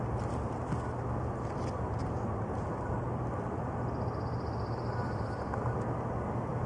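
Steady outdoor background noise with a low hum and no distinct event; a faint high-pitched buzz sounds briefly in the middle.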